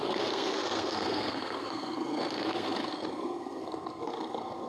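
Small motorcycle engine running as the bike rides slowly along a dirt track. It swells about a third of a second in, then eases off over the next few seconds.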